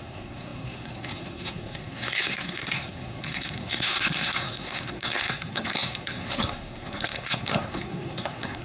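Paper cocktail umbrella being pushed open in gloved fingers: the folded paper canopy crinkles and crackles in a series of uneven bursts, starting about one and a half seconds in and stopping near the end.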